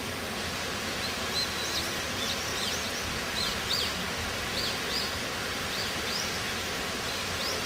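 Small birds chirping faintly: a series of short high notes, quick at first and then more spaced out, over a steady background hiss.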